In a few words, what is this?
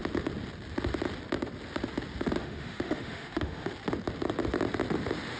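fireworks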